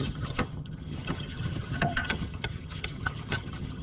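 Scattered small clicks and light knocks of hands unhooking a bluefish in a landing net aboard a kayak, over a low steady rumble, with a brief squeak about two seconds in.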